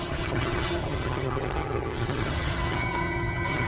"Evening return home with break in the time of COVID19" Soundwalk
Chapter CIX of Ascolto il tuo cuore, città. I listen to your heart, city
Thursday, June 18th 2020. Back San Salvario district, through Porta Susa and Porta Nuova railway station one one hundred days after (but day forty-six of Phase II and day thirty-three of Phase IIB and day twenty-seven of Phase IIC and day 4st of Phase III) of emergency disposition due to the epidemic of COVID19.
Start at 11:03 p.m. end at 11:58 p.m. duration of recording 55’37”
As binaural recording is suggested headphones listening.
Both paths are associated with synchronized GPS track recorded in the (kmz, kml, gpx) files downloadable here:
Go to similar path n.47 “"Morning AR with break in the time of COVID19" Soundwalk